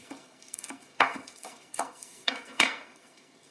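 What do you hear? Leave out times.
A chef's knife chopping fresh parsley on a wooden cutting board: a handful of irregular sharp knocks of the blade on the board.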